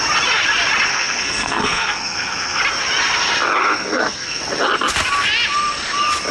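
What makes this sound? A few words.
macaw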